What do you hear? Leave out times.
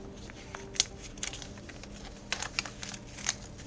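Clear plastic binder pocket pages rustling and crinkling as trading cards are slid in and out of the sleeves and a page is turned, with scattered soft clicks and taps.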